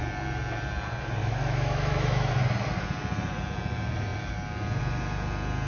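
Electric hair clipper buzzing steadily as it cuts hair over a comb, with a low rumble rising and falling under it.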